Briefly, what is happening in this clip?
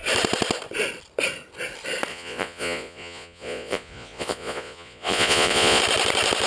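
Airsoft rifle firing in rapid full-auto bursts.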